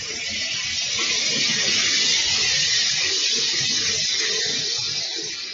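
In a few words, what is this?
wind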